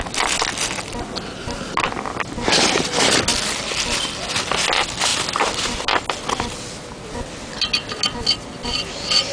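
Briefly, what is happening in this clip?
Irregular metallic clicks, taps and knocks of a screwdriver and fingers working on the cast-iron handwheel of a Willcox & Gibbs hand-crank sewing machine, fitting its crank handle. The knocks are scattered.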